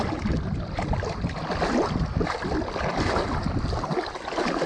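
Wind rumbling on the microphone over water sloshing and lapping, irregular and without any steady tone.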